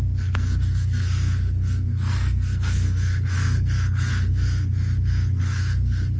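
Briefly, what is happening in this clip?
Drawing tool scratching on sketchbook paper in many short, irregular strokes as a portrait's head construction is sketched, over a low steady hum.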